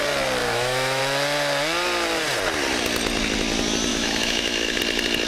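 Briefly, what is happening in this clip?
Two-stroke chainsaw cutting through brush saplings.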